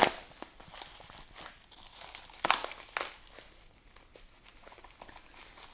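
Clear plastic parts bags crinkling as they are handled and opened, with a few sharper crackles about half a second and two and a half seconds in.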